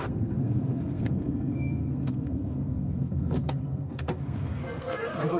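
Car engine running, heard from inside the cabin as a steady low hum, with several sharp clicks over it. Voices break in near the end.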